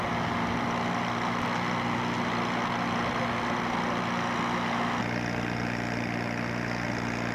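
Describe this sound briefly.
A diesel semi-truck engine idling: a steady low drone with a constant hum that does not change pitch.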